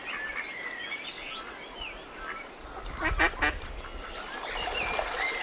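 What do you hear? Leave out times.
Mallards quacking now and then, with other birds chirping throughout.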